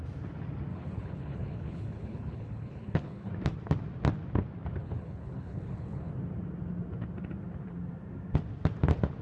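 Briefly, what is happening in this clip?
Fireworks display.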